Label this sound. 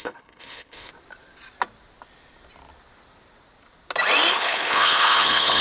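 circular saw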